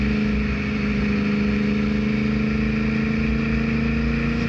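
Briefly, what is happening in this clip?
Yamaha R1 sport bike's inline-four engine running at steady revs while riding. Its pitch dips and picks up again several times.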